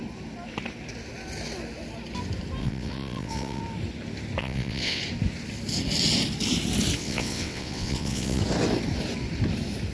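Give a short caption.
Skis sliding and scraping over snow, with wind on the microphone.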